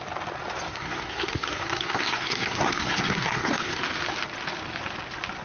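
Mountain bike rolling past on a dirt trail, its tyres crunching and crackling over gravel and dry leaf litter, loudest around the middle as it goes by.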